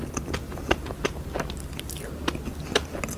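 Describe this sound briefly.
Close-miked chewing of a mouthful of Hershey's sundae pie, soft cream and chocolate cookie crust, with many quick, sharp, wet mouth clicks and smacks.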